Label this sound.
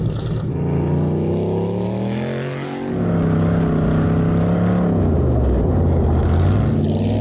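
race car engine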